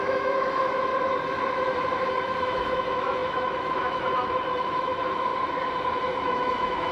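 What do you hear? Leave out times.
Vagonmash S81 metro train heard from inside the car, running with the whine of its DK-117 traction motors and gearing as a chord of steady tones over rumble.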